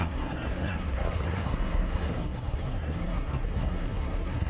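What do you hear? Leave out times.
Steady, loud noise of a jump plane's engine and propeller with wind rushing in through the open jump door.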